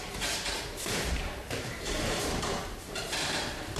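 Boxing sparring: gloved punches thudding and feet shuffling on the ring canvas, with a sharp impact about a second in and several softer hits after.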